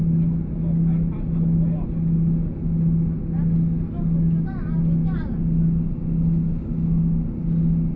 from Ruiyuan Station to Luye Station, the sound of message broadcasting, Train noise, Binaural recordings, Zoom H4n+ Soundman OKM II
Luye Township, Taitung County, Taiwan, 15 January